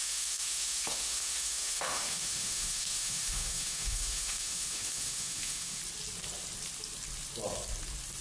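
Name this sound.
frying onions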